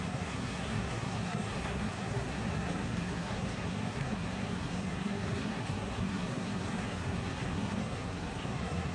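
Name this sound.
wood chipper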